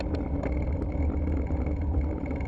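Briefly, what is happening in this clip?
Wind buffeting the microphone of a camera mounted on a moving mountain bike, over steady tyre and road rumble, with a few sharp rattling clicks.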